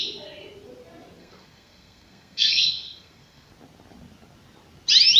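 Caged finch giving a loud, shrill call three times, about two and a half seconds apart; each call is a quick note sliding downward in pitch.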